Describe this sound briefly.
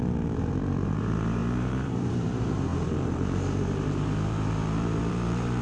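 Motorcycle engine heard from the riding bike itself, revving up and falling back as it accelerates and changes gear.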